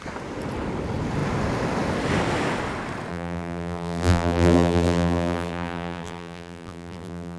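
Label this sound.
ocean waves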